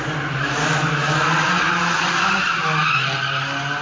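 Car drifting: the engine is held at high revs, its pitch rising and falling, while the tyres screech as they slide.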